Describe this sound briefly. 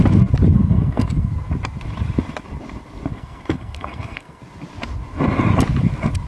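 Skis swishing and crunching through snow in a steady stride, with sharp clicks among the strokes, close to the microphone.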